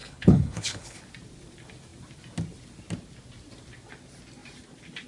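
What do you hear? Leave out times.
A wolf's claws ticking and pattering on a hard hallway floor, heard in a small echoing space.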